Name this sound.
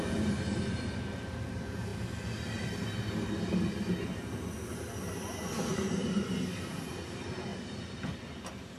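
passenger train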